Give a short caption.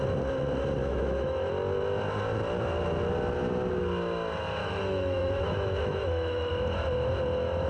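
Super sprint race car engine heard from onboard at racing speed.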